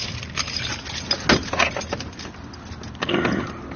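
A bunch of car keys jangling and clinking as they are handled, with a sharp clink about one and a half seconds in.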